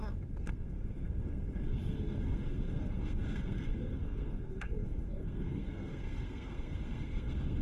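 Wind buffeting the microphone of a selfie-stick camera during a tandem paraglider flight, a steady low rushing noise. There is a single sharp click about four and a half seconds in.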